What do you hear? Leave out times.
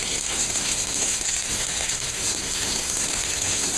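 Heavy monsoon downpour: a steady, dense hiss of rain falling on pool water, the concrete deck and roofs, with a fine crackle of individual large drops.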